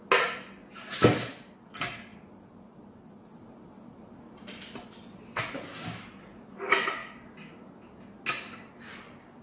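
Hard plastic humidifier water tank being handled and opened: a series of short knocks and clatters, the sharpest about a second in and a cluster around six to seven seconds.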